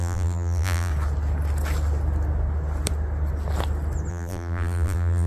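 Footsteps on frozen grass, soft crunches about once a second, over a steady low rumble. A couple of faint high chirps sound in the background.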